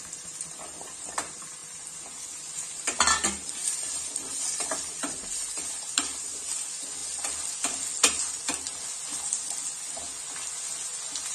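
Cubed potatoes and onions sizzling steadily in a little oil in a kadai, stirred with a wooden spatula that gives scattered knocks and scrapes against the pan. A louder clatter comes about three seconds in.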